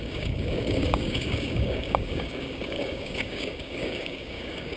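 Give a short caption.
Mountain bike riding fast down a dirt singletrack: a steady rumble of tyres on dirt, with sharp clicks and rattles from the bike over bumps scattered throughout.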